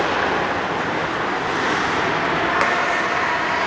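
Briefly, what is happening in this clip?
Steady noise of an indoor ice rink during a hockey skating drill.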